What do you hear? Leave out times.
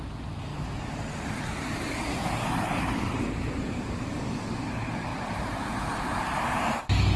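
Heavy dump trucks driving by on a wet street: diesel engines running with tyre hiss on the slush.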